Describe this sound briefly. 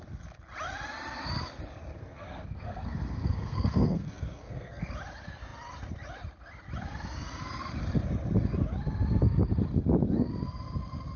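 FTX Outlaw RC buggy's electric motor whining up and down in pitch again and again as the buggy accelerates, brakes and turns. A low rumble swells and fades at times.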